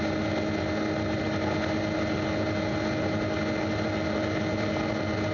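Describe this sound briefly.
Combine harvester running while its unloading auger pours shelled corn into a grain cart: a steady mechanical hum with several held tones.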